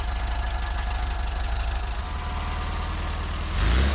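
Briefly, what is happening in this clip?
1965 Volkswagen Type 2 bus's air-cooled 1600cc flat-four engine idling steadily.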